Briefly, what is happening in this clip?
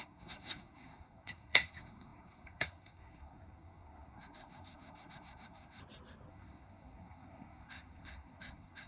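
Marker nib scratching and rubbing on paper in runs of quick short strokes as colour is scribbled in and a word is written.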